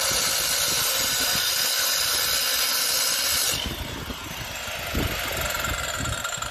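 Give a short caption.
Handheld electric power tool cutting into old concrete foundation in a pit.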